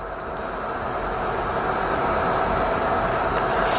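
A steady low rumbling noise with a faint droning tone in it, slowly growing louder.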